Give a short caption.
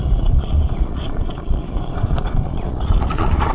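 Live-steam SM32 Shay model locomotive running, a steady rapid mechanical clatter from its vertical cylinders and geared drive with its steam exhaust.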